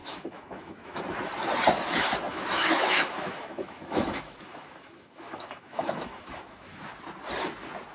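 Leather bomber jacket rustling faintly as it is pulled on over the arms and shoulders, loudest for a couple of seconds early on, then a few light taps and brushes as the collar and front are straightened.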